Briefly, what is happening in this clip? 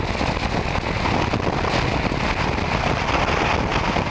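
Steady wind rush and road noise from a motorcycle cruising at highway speed, with wind buffeting the microphone.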